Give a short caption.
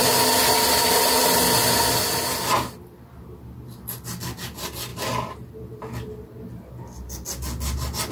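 Lettuce being rinsed and handled at a stainless steel kitchen sink.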